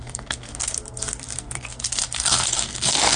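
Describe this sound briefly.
Plastic shrink-wrap on a CD jewel case being picked open and peeled off.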